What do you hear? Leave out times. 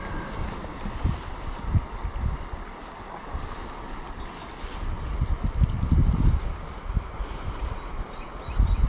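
Wind buffeting the microphone on an open boat, with water lapping against the hull.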